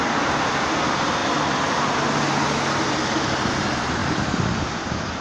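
City street traffic: cars and a box truck driving past, a steady wash of tyre and engine noise with a low engine hum midway, easing off slightly near the end.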